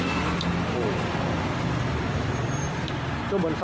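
Road traffic noise: a motor vehicle's engine running steadily nearby, a low hum under an even haze of road noise.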